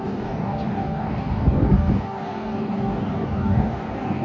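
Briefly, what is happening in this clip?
Passenger train running.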